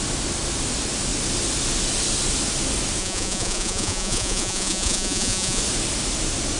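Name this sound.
spray gun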